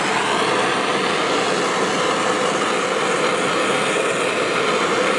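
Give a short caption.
Handheld gas torch burning with a steady, loud hiss as it heats a steel fuel tank for lead-free soldering.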